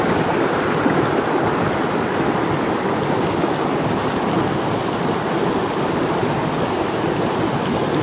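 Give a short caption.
Mountain stream flowing and splashing over rocks in small rapids, a steady rushing sound.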